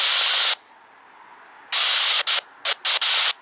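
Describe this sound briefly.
Railroad radio scanner giving bursts of static that cut sharply in and out.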